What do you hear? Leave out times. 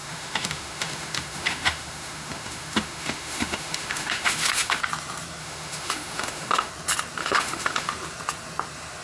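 Irregular light clicks, taps and small scrapes of hands handling a 3D-printed plastic enclosure and its circuit board, pressing the case parts together as they fail to seat properly.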